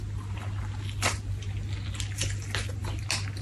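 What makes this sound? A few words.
slime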